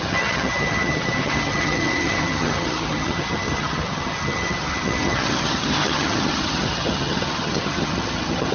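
Steady rushing background noise of a self-service car wash bay. A thin, high, steady whine runs through the first half, and a few sharp clicks come near the end.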